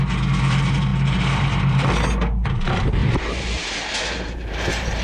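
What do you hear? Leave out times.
Flatbed tow truck's engine running steadily with a low hum, with a rushing noise that comes and goes.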